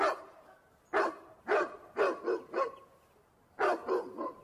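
A dog barking: about nine loud, sharp barks in short runs, with a pause of about a second before the last three.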